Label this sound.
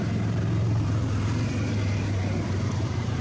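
vehicle engine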